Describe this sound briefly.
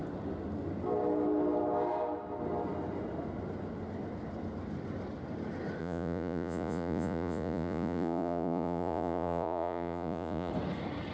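Departing passenger train's horn sounding long, long, short, long, the standard signal for a grade crossing, over the rumble and clatter of the cars rolling past. The rumble fades after the last blast.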